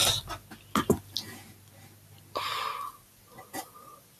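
Three short sharp clicks about a second in, followed by two faint breaths close to the microphone.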